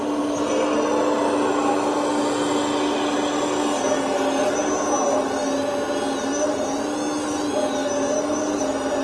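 Remote-control hydraulic excavator running, its Servonaut SMB sound module playing a steady simulated diesel engine drone through the model's speaker. From about three and a half to seven and a half seconds in, a high whine rises and falls in pitch as the boom and stick move under hydraulic power.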